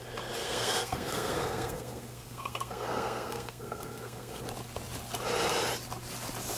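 Gent saw cutting dovetail kerfs into a slice of crusty sourdough bread: several slow back-and-forth strokes, each a soft scratchy swell, over a steady low hum.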